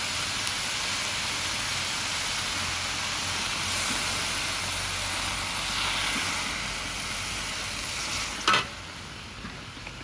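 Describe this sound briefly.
Pickled mustard greens and pork belly sizzling in a wok with a steady hiss.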